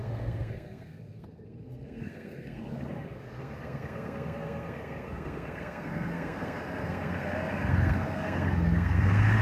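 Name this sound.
vehicle engine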